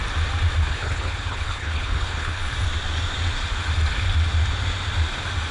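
Steady rushing of the Bhote Koshi's whitewater rapids heard from a raft on the river, an even hiss with a fluctuating low rumble of wind on the microphone underneath.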